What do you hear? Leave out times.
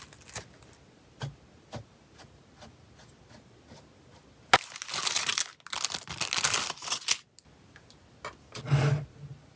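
A sheet of paper being handled, rustling and crackling with a few sharp tearing-like bursts.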